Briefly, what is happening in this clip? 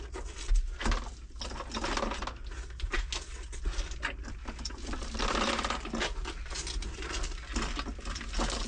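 Drum-type drain-cleaning machine dragged across a crawlspace's dirt and gravel floor by a person crawling beside it: irregular scraping, rustling and knocks.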